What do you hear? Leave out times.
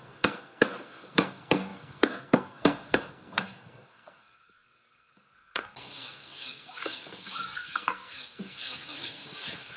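Tools working hardwood.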